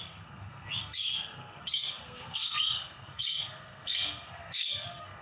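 Parakeets in an aviary giving short, shrill calls, repeated about once or twice a second, some in quick pairs.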